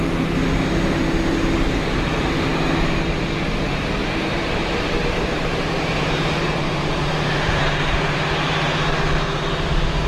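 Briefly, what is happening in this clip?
Steady machinery drone on an airport apron: a constant low hum with a noisy rush over it that swells and eases now and then. The 767's own engine is shut down, with its fan standing still.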